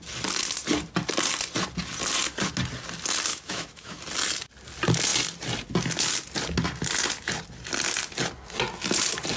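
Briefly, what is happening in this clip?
Hands squeezing, kneading and stretching thick slime, giving a rapid, irregular run of sticky crackles and squelches.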